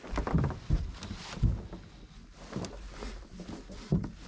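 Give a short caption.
Anchor rope being worked by hand over the riveted metal bow of a small boat: irregular knocks and thumps on the hull as the rope and anchor gear are handled.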